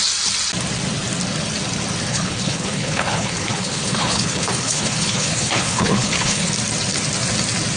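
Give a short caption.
Diced potatoes, carrots and bell peppers sizzling in an aluminium wok, with a wooden spatula stirring them and knocking against the pan now and then.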